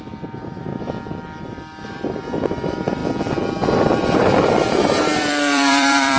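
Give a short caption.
Seagull Models Lazer 200 RC plane's engine and propeller running steadily in flight.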